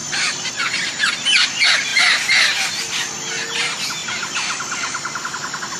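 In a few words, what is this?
birds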